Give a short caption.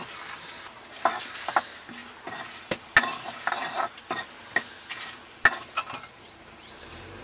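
Food frying quietly in oil in an iron wok.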